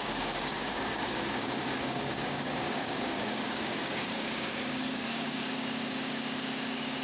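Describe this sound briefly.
Detroit Diesel DD15 inline-six turbo diesel idling.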